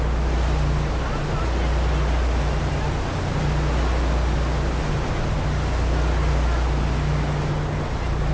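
A passenger ferry's engines running steadily with a deep hum, under the constant rush of the wake churning behind the stern.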